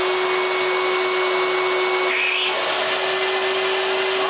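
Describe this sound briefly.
Core drill boring a large hole through a house wall, its motor running steadily under load with a grinding cut. A vacuum hose draws off the dust alongside.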